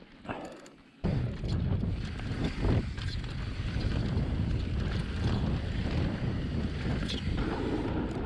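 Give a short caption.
Downhill mountain bike riding fast down a rough dirt trail, heard through a GoPro with steady wind rumble on the microphone, tyre noise and frequent knocks and rattles from the bike over bumps.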